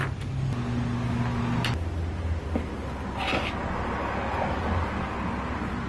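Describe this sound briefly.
Kitchen handling sounds of a metal ice-cream scoop working whipped cream: soft scraping of the scoop through cream in a bowl.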